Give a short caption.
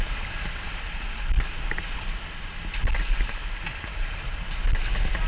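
Wind buffeting the microphone with a fluttering low rumble over the rush of river water, with a few sharp knocks.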